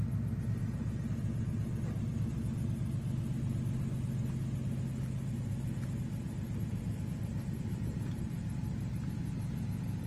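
Car engine idling with a loud, steady, rapidly pulsing exhaust rumble. A steady low hum within the rumble drops away about two-thirds of the way through.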